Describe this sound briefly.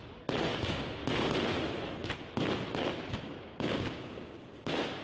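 Aerial fireworks display: a continuous run of shell bursts.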